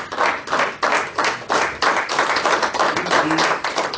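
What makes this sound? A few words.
clapping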